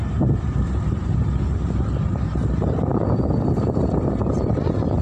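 A boat's engine running steadily under way, mixed with a constant rush of water and wind.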